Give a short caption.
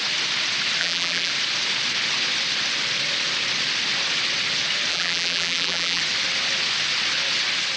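A steady rain-like hiss with no beat or tune.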